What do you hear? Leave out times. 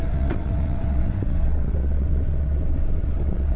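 Kioti RX7320 tractor's diesel engine running steadily under way, heard from inside the cab, loud and mostly low rumble.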